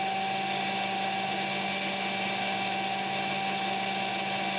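Electric mixer grinder (mixie) running at steady speed with a constant motor whine, grinding a wet green chutney of coriander, green chillies and a little water in its jar.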